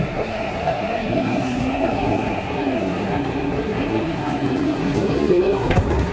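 Keikyu 1500 series train's Mitsubishi IGBT-VVVF inverter and traction motors whining as the car runs, the tones rising in pitch as the train picks up speed, over wheel and rail rumble. A sharp clack of the wheels over a rail joint comes near the end.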